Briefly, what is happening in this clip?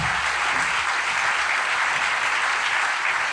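Audience applauding, steady and dense.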